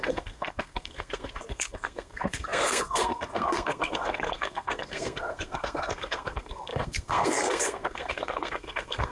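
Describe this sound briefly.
Close-up wet chewing and mouth clicks of someone eating soft oden fish balls and fish cakes.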